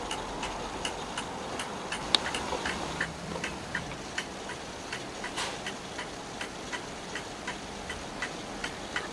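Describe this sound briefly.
Restored fusee clock movement running, its escapement ticking steadily as the pendulum swings.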